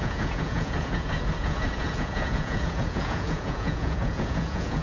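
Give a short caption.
The 150 Case steam traction engine working under heavy load pulling a 36-bottom plow: a steady rhythmic beat of steam exhaust over a continuous low rumble.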